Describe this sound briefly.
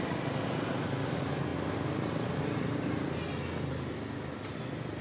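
Motor vehicle engine running steadily with road-traffic noise, slowly fading away.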